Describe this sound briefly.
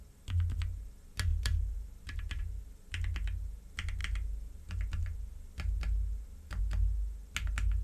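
Mechanical keyboard typing on a CannonKeys Bakeneko with lubed, filmed C3 Tangerine linear switches, an FR4 plate and ePBT keycaps. It starts as fast, continuous typing with both hands.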